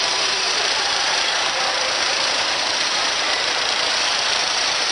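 Small airbrush air compressor running steadily, with a constant hiss of air.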